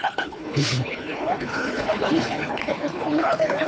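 Excited chatter of a group of men, several voices talking and calling out over one another.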